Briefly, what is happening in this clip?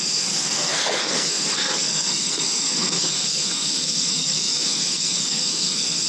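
A steady, high-pitched chorus of insects.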